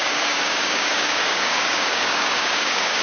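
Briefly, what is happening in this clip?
Mallnitzbach mountain stream rushing over rocks in the gorge.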